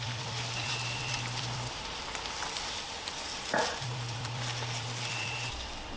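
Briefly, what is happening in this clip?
Beaten egg sizzling in hot oil in a nonstick pan as it is poured in and spread with a silicone spatula.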